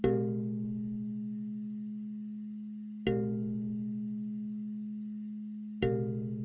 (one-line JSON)
{"title": "Riverside, Kirkby Stephen, UK - Metal thing sticking out of a rack", "date": "2018-04-29 14:57:00", "description": "A bent over steel bar with a curved piece on the end. Played with fingers and recorded with a Barcud Berry contact mic.", "latitude": "54.47", "longitude": "-2.34", "altitude": "171", "timezone": "Europe/London"}